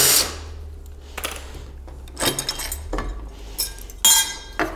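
A power drill-driver runs for about half a second, backing out the screws that hold a sliding patio door's handle. Then come a series of sharp metal clinks and light knocks as the handle and its loose hardware are taken off the panel. The loudest clink falls about three and a half seconds in.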